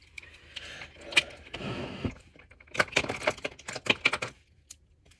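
Small plastic makeup items being handled and sorted on a tabletop: scattered clicks and light rattles, a rustling stretch about one and a half seconds in, then a quick flurry of clicks.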